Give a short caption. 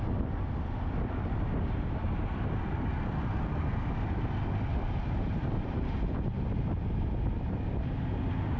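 Steady road noise from riding a motorcycle through city traffic: engine and traffic noise under a constant deep rumble.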